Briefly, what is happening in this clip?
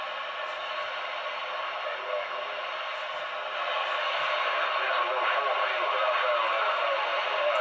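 Realistic TRC-474 CB radio receiving voice traffic: garbled, distant voices over steady static, thin and narrow-band through the radio's small speaker.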